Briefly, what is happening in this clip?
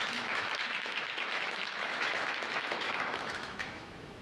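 Audience applauding.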